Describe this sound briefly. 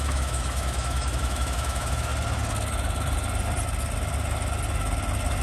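Mitsubishi BD2G bulldozer's diesel engine running steadily.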